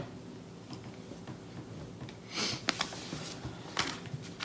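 Soft handling of a paper booklet in a quiet room: a brief rustle about two and a half seconds in, and a few light clicks.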